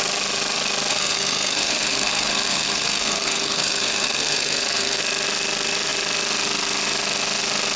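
Steady electrical hum and high buzz from a running experimental rig (a small Tesla coil circuit and a spinning CR-Kromrey converter powering a plasma tube). It is unchanging, with several steady tones under a strong high hiss.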